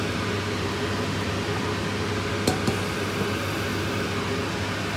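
Wok of Chinese cabbage simmering under a glass lid, with a steady fan-like whir and low hum from the kitchen. Two short clicks come about halfway through.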